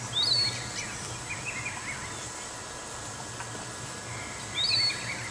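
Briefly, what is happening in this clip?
Yellow-rumped caciques calling at their nesting colony.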